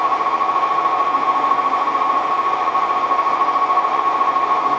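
Metal lathe running, turning a small metal flywheel blank held in its chuck. It makes a steady machine noise with one constant high whine.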